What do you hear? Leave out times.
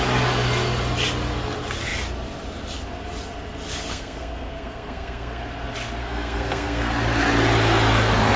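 Road traffic: two motor vehicles pass by in turn, their engine sound rising and fading.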